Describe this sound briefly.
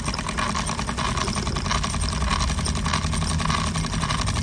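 Wilesco model steam tractor's small live-steam engine running fast after its regulator is opened.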